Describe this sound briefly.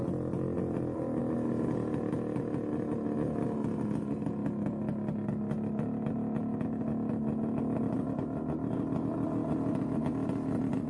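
Vintage snowmobile engines running, several at once, their pitch rising and falling as they are revved.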